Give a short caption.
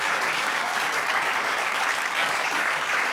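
Studio audience applauding, a dense steady clapping that starts suddenly and keeps up without a break.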